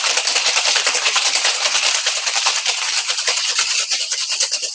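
Ice rattling hard and fast inside a two-piece metal cocktail shaker being shaken vigorously, the hard shake meant to break up marmalade in the drink. The rattling eases off slightly near the end.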